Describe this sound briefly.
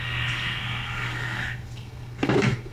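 Electric hair clipper buzzing steadily as it trims short hair at the nape.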